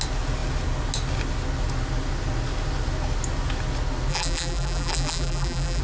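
Several sharp computer mouse clicks, some in quick pairs, over a faint steady low hum.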